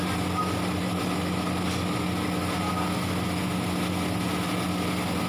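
A steady low mechanical hum with an even hiss over it, from kitchen equipment running beside a large kadhai of sliced onions frying in oil.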